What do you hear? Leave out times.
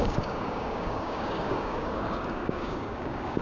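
Steady rushing noise of wind and water around a small boat.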